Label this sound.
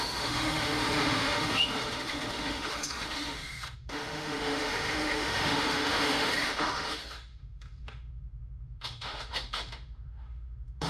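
drill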